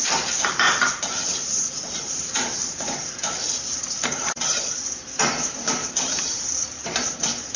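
Metal spatula scraping and stirring in a steel kadai as ingredients dry-roast in a few drops of oil, with repeated short scrapes and clinks over a light sizzle.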